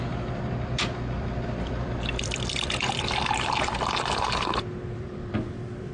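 Hot coffee pouring from a Curtis dispenser's tap into a ceramic mug for about two and a half seconds, then stopping abruptly. It plays over a steady low hum, with a sharp click about half a second in.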